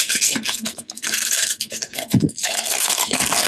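Clear plastic wrapping crinkling and tearing as a small tin case is unwrapped by hand, loudest near the end.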